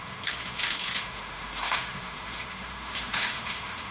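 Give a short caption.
Shallow pond water sloshing, with several short, sharp splashes as a hand net and hands are worked through it, over a steady hum.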